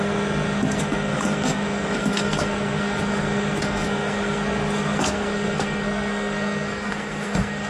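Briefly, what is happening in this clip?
A steady low machine hum inside a camper.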